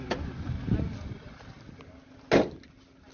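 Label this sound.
mini truck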